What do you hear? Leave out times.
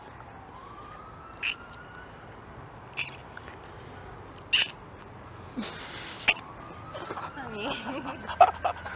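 A siren wailing faintly.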